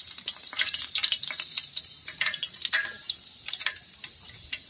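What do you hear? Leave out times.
Fenugreek seeds sizzling and crackling in hot oil.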